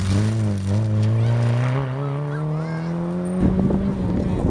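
Rally car's engine pulling hard as it passes and accelerates away along the stage, its pitch rising steadily through one gear. About three and a half seconds in, the engine note gives way to a rough crackling noise.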